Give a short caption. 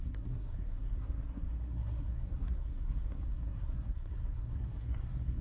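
VW T4 camper van driving along a rough lane, heard from inside the cab: a steady low engine and road drone. Several sharp clicks and rattles come in the latter part.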